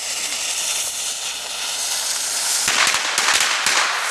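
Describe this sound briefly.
A hanging string of Shogun flashlight firecrackers going off.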